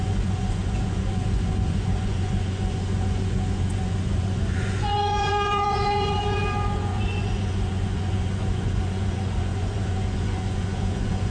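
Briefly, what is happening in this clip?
Class S13 diesel multiple unit sounding its horn as it approaches.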